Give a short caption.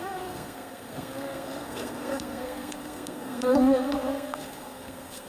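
A fly buzzing close by in four short passes, its pitch bending as it flies past.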